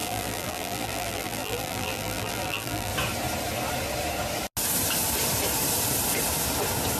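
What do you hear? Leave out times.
Ground pork sizzling in a wok as a metal spatula scrapes and knocks against the pan, breaking up and stir-frying the seared meat, over the steady rumble of a gas burner.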